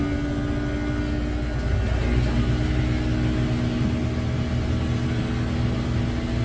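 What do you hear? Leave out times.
Handheld electric pet clipper running while trimming the hair on a small dog's paw: a steady motor hum whose pitch wavers slightly as it cuts, over a low rumble.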